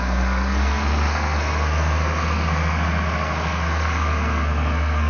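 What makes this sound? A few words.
wheel loader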